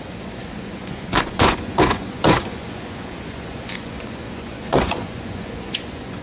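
A fixed-blade bushcraft knife shaving strokes along a split wooden stick, carving a feather stick: a quick run of four short cutting strokes, then a single stroke a few seconds later, with a couple of faint ticks between.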